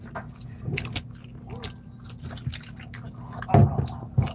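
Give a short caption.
Wet chewing and mouth sounds of someone eating spicy sauced pig's trotters.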